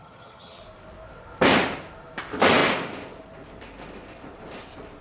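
Welded steel tube scooter carrier knocking down onto a workbench: two loud clanks about a second apart, around one and a half seconds in, each ringing briefly, with a lighter knock between them.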